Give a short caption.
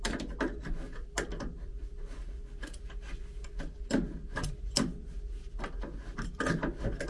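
Metal parts and tools being handled: irregular clicks, knocks and clinks throughout, over a steady low hum.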